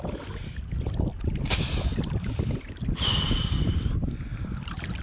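River current sloshing and churning around a camera held at the water surface, with a few loud breaths drawn through a snorkel, the longer ones carrying a thin whistle.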